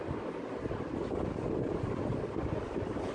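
Chalk scratching and tapping on a blackboard, over a steady rumble of air buffeting the microphone.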